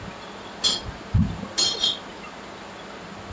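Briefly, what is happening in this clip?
Roti being crumbled and mashed by hand in a steel plate, with about seven light, sharp clinks spaced irregularly through it.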